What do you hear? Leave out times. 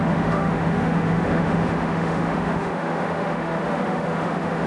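Boat engine running steadily at low speed, a constant drone.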